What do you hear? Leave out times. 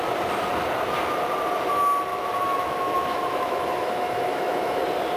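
Westinghouse R68 subway train heard from inside the car as it runs out of the tunnel into a station.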